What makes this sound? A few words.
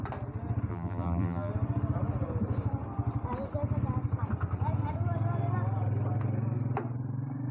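engine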